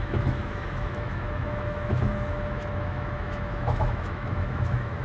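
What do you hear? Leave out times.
Inside a moving car: steady road and engine rumble at driving speed.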